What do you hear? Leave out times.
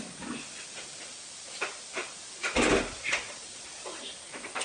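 Handling noises: scattered knocks, clicks and rustles of objects being moved about.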